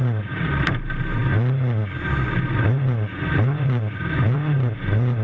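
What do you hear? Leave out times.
Micro sprint race car's engine being blipped while the car sits still.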